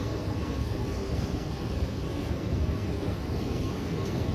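Steady low rumble of a running escalator and the metro station hall around it, with a faint thin whine over it.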